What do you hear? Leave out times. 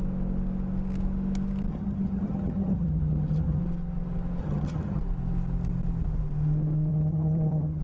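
Supercharged BMW M3 engine and exhaust heard from inside the cabin while driving: the engine note climbs under acceleration and falls back at each gear change, several times, and holds steady in between.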